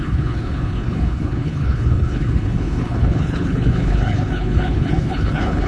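Busy street ambience: motor traffic running steadily, with indistinct voices of people talking nearby.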